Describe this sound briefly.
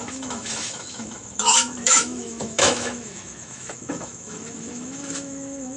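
Kitchenware clinking.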